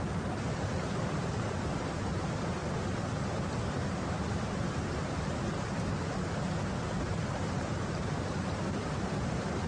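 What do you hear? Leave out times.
Small mountain stream cascading over rocks, a steady rushing of water.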